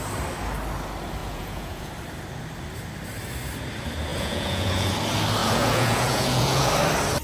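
A motor vehicle driving past on a city street, its engine hum and tyre noise growing louder toward the end, then cutting off suddenly.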